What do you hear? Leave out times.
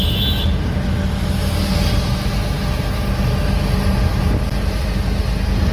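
Auto-rickshaw engine running steadily with road noise, heard from inside the moving open-sided cabin.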